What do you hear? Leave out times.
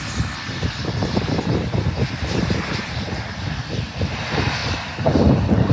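Beechcraft King Air twin turboprop running at power as it rolls along the runway, a steady broad propeller-and-turbine hiss.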